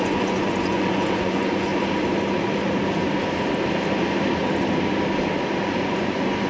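A steady motor drone with a constant low hum and a faint higher tone, holding at one level throughout.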